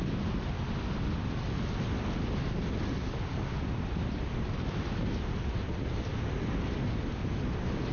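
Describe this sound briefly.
Steady road and wind noise from a car driving along, with wind rumbling on the microphone.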